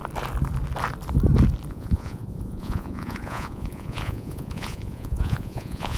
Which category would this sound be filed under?
Soundscapes > Nature